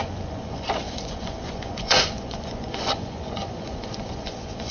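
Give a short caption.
Plastic clicks and snaps from the Audi rings front emblem's retaining clips on a 2023 Audi Q7 grille as a plastic pry tool works them loose: irregular sharp clicks, with several louder snaps spread through.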